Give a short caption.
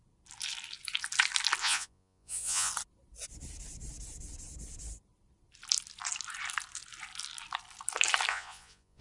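Close-up crinkling and crackling of a plastic sheet, and a spatula scraping and squishing liquid foundation across it, in a string of separate bursts with short pauses.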